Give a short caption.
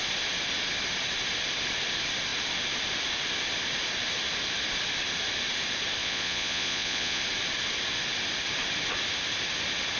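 Steady rushing hiss of water pumped across an indoor surf simulator's sheet wave, heard close by.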